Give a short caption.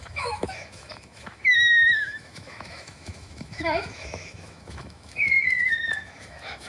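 Young girls' high voices squealing, calling out and laughing while playing, without clear words.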